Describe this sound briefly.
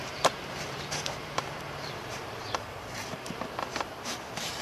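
A foam air filter being worked out of a Kawasaki KLR650's plastic airbox by hand: faint scattered clicks and scrapes.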